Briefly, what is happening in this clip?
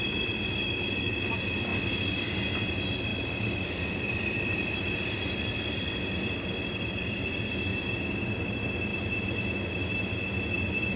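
A train passing: a steady rumble with a high, steady wheel squeal at two pitches.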